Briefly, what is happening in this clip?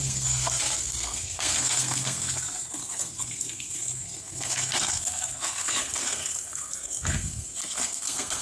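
Water from a garden hose pouring and splashing onto live spiny lobsters in an aluminium steamer pot: a steady rushing hiss with scattered knocks.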